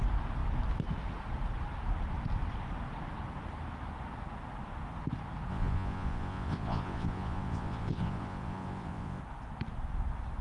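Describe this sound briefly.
A soccer ball being kicked and bouncing on artificial turf: a series of sharp thuds at irregular intervals, some loud and close, some fainter, over a steady outdoor hum.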